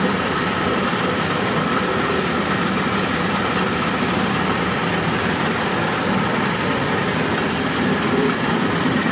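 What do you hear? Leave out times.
Vertical sump pump and its belt-driven electric motor running: a loud, steady machinery noise with a faint constant whine.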